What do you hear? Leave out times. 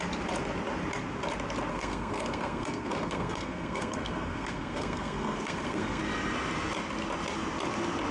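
Hand-cranked LEGO plastic mechanism working: a crank and pulley with a rubber-band drive turn a lever arm, with many sharp, irregular plastic clicks and clacks over a low whirring hum.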